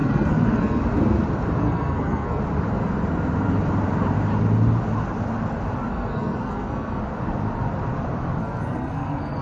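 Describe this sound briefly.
Busy street traffic noise, heard from low on the pavement.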